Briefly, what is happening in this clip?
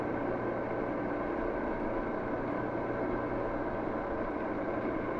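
Baby Axelson engine lathe running steadily, a constant machine hum with several steady tones over it.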